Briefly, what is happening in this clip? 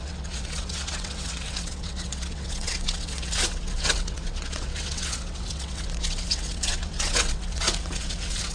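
Foil trading-card pack wrappers being torn open and crinkled by hand: a run of short, sharp crackles and rips.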